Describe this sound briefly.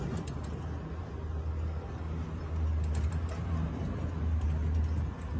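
Engine of an off-road side-by-side utility vehicle running as it drives along a dirt track: a steady low drone whose pitch shifts a couple of times with engine speed.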